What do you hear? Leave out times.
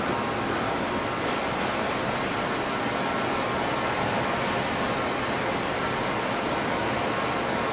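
Steady running noise of a stainless steel tube mill and its factory machinery: an even drone and hiss with a thin, steady whine.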